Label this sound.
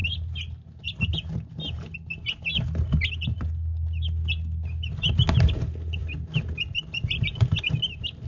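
chick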